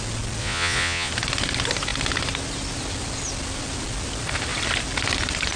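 Small black bird bathing in a shallow metal tray of water, fluttering its wings in the water in two faint, rapid bouts of splashing about a second long each, one about one and a half seconds in and one near the end. A faint short bird chirp is heard now and then.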